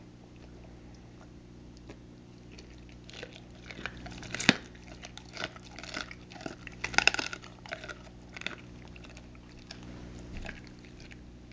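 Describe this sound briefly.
A large dog chewing and biting on a raw turkey neck.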